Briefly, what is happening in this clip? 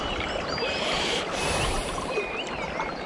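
River water flowing steadily around a wading angler.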